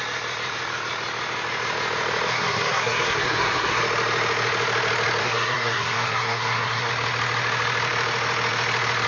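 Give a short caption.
First-gen Cummins 12-valve 5.9 L inline-six diesel.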